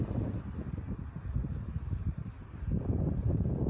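Wind buffeting a phone's microphone outdoors: an irregular low rumble that grows stronger near the end.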